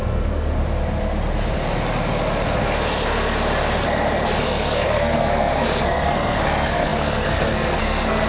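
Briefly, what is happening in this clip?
Fuel-injected Pontiac 151 cu in (2.5-litre) Iron Duke four-cylinder idling steadily, with no revving.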